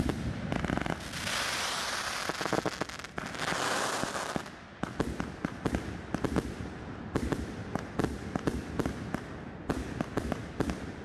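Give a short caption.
Consumer aerial fireworks firing in quick succession: a dense string of launch thumps and bursting cracks.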